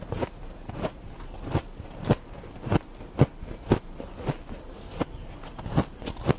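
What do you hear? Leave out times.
Crunchy shaved ice being chewed.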